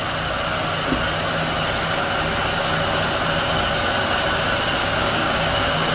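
Steady hum and whoosh of a running machine, holding at one level throughout.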